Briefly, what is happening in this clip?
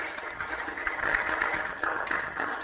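Audience applauding.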